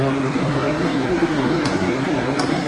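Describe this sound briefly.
A steady, low machine hum with irregular light clicks and ticks over it, and a couple of brief hissing swells.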